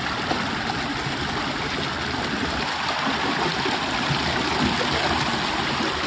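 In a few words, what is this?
river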